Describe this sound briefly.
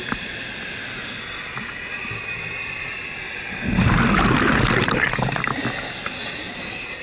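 Scuba diver breathing underwater through a regulator.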